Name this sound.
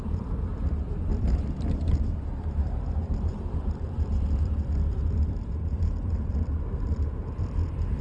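road traffic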